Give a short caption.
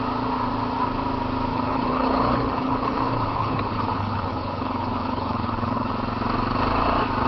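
Motorcycle engine running while riding along a rough dirt track, heard from a helmet camera.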